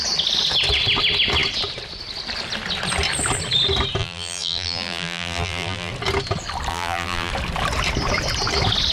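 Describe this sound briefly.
Water pouring and trickling steadily, with a songbird's rapid trill sounding loudly several times.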